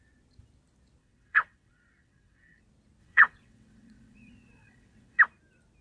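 Caged decoy francolin (teetar) giving a single short, sharp call about every two seconds, four times.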